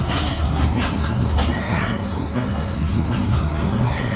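Crickets chirring in one steady high-pitched tone, with a low steady hum beneath and a few faint ticks.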